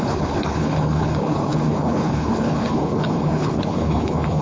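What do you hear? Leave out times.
Tabby cat eating from a plastic tray: scattered small wet clicks of chewing, over a steady low engine-like rumble.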